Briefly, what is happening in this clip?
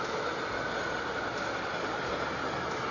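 Freight train of tank wagons rolling past.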